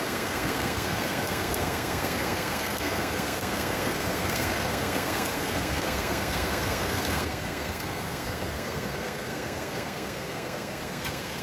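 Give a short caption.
Steady rush of white water from a rocky river's rapids.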